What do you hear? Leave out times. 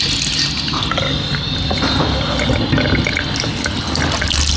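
Water tap running into a ceramic sink.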